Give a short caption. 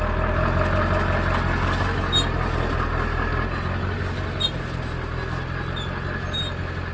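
Ford F-350 diesel pickup's engine running at low revs as the heavy truck camper crawls through a tight rocky squeeze on a 4x4 trail. Steady throughout, getting gradually quieter over the last part.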